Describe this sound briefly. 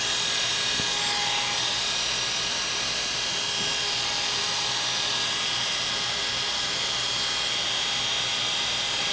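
Electric hair clippers running with a steady buzz while trimming the short hair at the nape of a man's neck.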